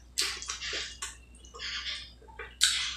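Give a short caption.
Eating rice by hand.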